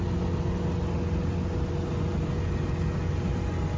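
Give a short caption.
Light helicopter in flight, heard from inside the cabin: a loud, steady low drone of engine and rotor with faint steady whining tones above it.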